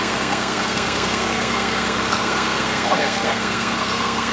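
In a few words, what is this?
car engine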